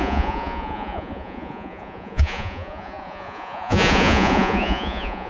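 Aerial firework shells exploding: four heavy booms about a second and a half to three seconds apart, each followed by a long rolling echo that fades away.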